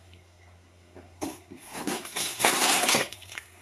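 Plastic candy packaging crinkling in a few bursts, starting about one and a half seconds in after near silence.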